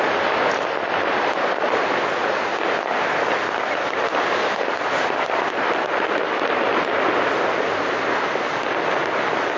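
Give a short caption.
Fireworks display: a dense, continuous crackle of bursting shells with many sharp cracks.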